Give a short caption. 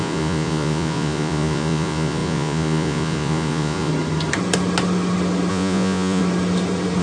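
A steady mechanical kitchen hum whose low tone shifts a few times.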